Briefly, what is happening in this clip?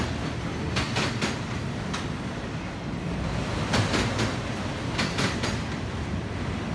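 Union Pacific autorack freight cars rolling past with a steady rumble of steel wheels on rail.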